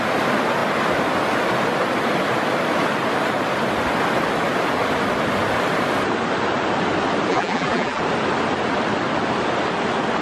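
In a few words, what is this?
river water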